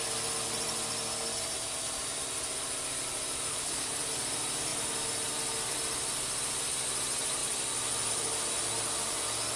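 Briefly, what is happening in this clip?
Steady high-pitched whine and hiss of a quadcopter drone's motors and propellers, with several held tones that waver slightly.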